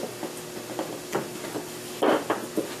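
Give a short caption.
Small click as the temporary battery's plug is pulled apart to cut power to the speed controller.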